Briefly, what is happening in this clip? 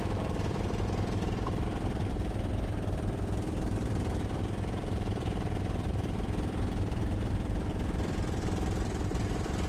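A fishing boat's engine running steadily with a low, rhythmic knock.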